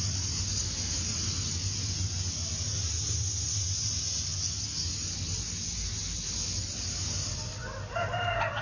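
A steady high hiss over a low hum. Near the end a rooster crows once: a pitched call of about a second and a half that falls at its close.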